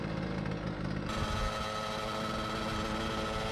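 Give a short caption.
Small two-stroke moped engines running on the road in several cut-together stretches, the pitch climbing slowly as a moped picks up speed.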